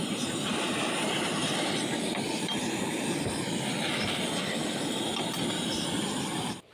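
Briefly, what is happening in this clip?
Canister gas blowtorch running steadily as it heats a small steel spade blade held in pliers, with a few light metal clinks.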